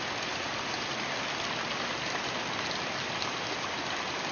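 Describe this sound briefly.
Heavy rain falling steadily, a dense even hiss of a downpour on trees and ground, with water running off a roof edge. It is storm rain that the uploader thinks may come from a typhoon.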